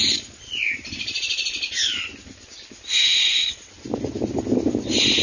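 Common myna nestlings begging: three harsh, hissing calls about half a second long, with short falling chirps between the first two. A low rustling comes in over the second half.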